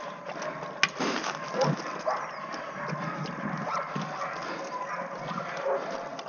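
Harnessed sled dogs vocalising, with a sharp click about a second in.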